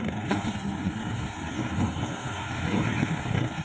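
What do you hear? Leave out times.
Massey Ferguson 240 tractor's three-cylinder diesel engine working hard while pulling a loaded trolley through sand, its revs rising and falling several times and black smoke puffing from the exhaust.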